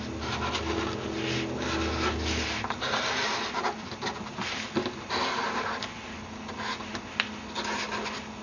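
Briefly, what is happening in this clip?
Glue pen tip scratching and dabbing along a thin paper cut-out on a cutting mat: faint, irregular strokes like writing.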